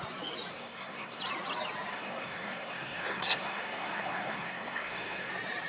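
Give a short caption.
Wild birds calling.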